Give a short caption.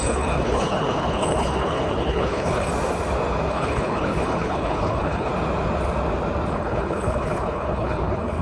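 Metrorail subway train of 1987 Breda 3000-series cars running on the track, heard from on board: a steady rumble with thin high squealing tones from the wheels.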